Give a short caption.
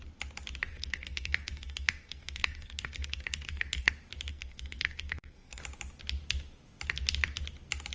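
Typing on a Lyn Whale TKL mechanical keyboard fitted with lubed, filmed Cherry MX Black linear switches, a POM half plate and ABS keycaps. A fast, continuous clatter of keystrokes breaks off in a few brief pauses.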